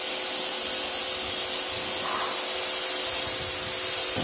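Pressure washer jet spraying water onto the side of a car: a loud, steady hiss with a faint steady hum underneath.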